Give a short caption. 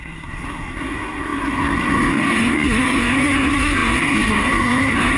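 Dirt bike engine revving hard and falling back again and again through gear changes as it is ridden at speed.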